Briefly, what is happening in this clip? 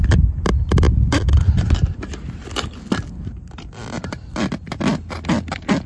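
Screwdriver turning screws through small metal brackets into the plastic of a saddlebag filler panel: a run of quick irregular clicks and scraping of metal on plastic.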